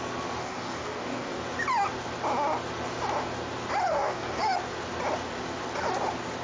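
Scottish terrier puppies, about 25 days old, whimpering and yipping in a string of short, high calls that slide in pitch, starting about one and a half seconds in and loudest around the middle.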